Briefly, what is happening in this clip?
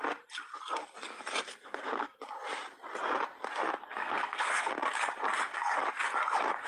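Mouthful of shaved ice crunching in quick, crackly bites.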